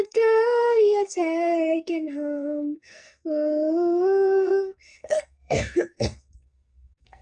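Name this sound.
singing voice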